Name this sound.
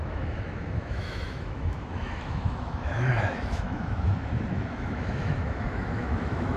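outdoor ambience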